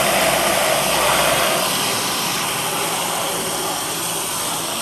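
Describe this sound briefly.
High-power hose spraying a jet of water into the fins of a heat pump condenser dryer's heat exchanger, a steady hiss and splash as it flushes lint and dirt through.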